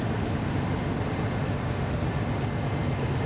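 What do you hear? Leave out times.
Slow-moving BNSF grain train of covered hopper cars rumbling past, heard from inside a car. The sound is steady and builds gradually.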